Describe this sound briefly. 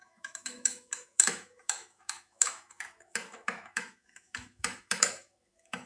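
Spoon clinking against the side of a small drinking glass while stirring a mixture.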